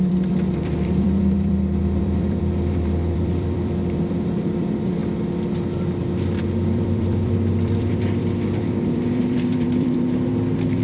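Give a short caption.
Cabin noise of an Airbus A320-232 taxiing at low power: a steady hum from the IAE V2500 engines and cabin air.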